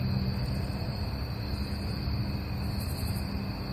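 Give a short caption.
Night-time insect chorus, a steady high trill, over a low hum that slowly wavers in pitch.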